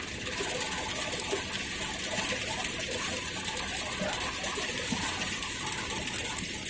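Belt-driven cloth-shredding machine running steadily, a dense fast rattle and whir as old cloth is torn into stuffing for mattresses and quilts.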